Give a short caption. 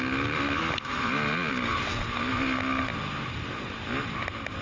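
Dirt bike engine recorded from the rider's helmet camera, revving up and down over and over as the throttle opens and closes around the track.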